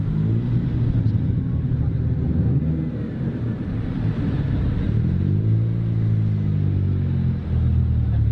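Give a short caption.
Car engines running at low speed as several cars pull out one after another.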